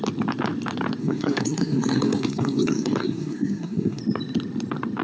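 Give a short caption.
Rain on the nest camera: irregular taps of drops hitting the camera housing and microphone over a steady hiss of rainfall.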